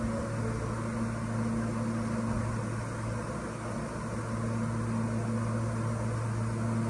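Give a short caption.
Steady hum and rushing noise of a subway train standing at the platform, its air-conditioning and auxiliary equipment running, with a low two-note drone that drops out and comes back several times.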